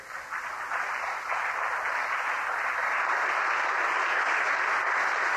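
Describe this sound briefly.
Audience applauding.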